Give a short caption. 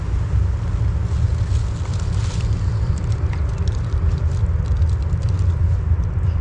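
Steady low rumbling noise.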